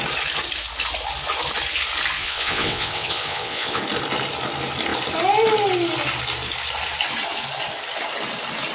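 A steady stream of water pouring and splashing onto plastic toy trucks in a plastic tub of water.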